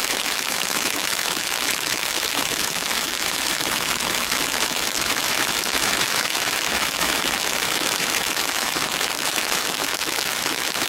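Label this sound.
rain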